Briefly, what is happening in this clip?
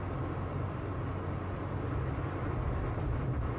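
Long bamboo pole being split lengthwise by hand.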